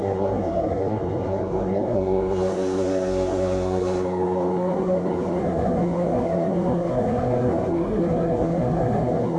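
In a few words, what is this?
paramotor engine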